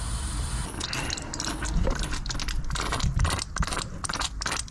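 Coolant and trapped air sputtering out of an opened bleed screw on the LT1 V8's cooling system as it is filled: air being purged from the coolant passages. An irregular crackle of many short spitting bursts starts about a second in.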